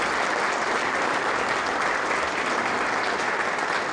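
Audience applauding, dense steady clapping that eases slightly near the end.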